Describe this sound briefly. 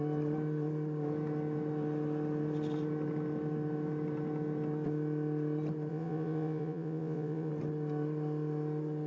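Kubota excavator's diesel engine running steadily.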